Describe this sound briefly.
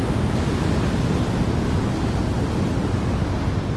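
Sol Duc Falls: a loud, steady rush of falling water.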